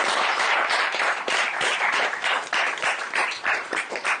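Audience applauding: dense clapping that thins to scattered separate claps near the end.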